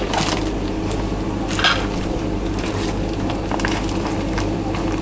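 Cloth wiping down a filled plastic freezer bag: faint rubbing and rustling, with one short crinkle of the plastic about one and a half seconds in, over a low steady hum.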